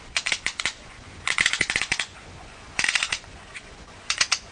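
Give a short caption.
Blue plastic toy gun's mechanism clicking, most likely its trigger clicker worked by hand.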